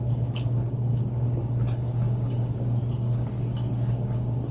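Chewing a mouthful of food, heard as soft, irregular clicks and small wet mouth sounds over a steady low hum.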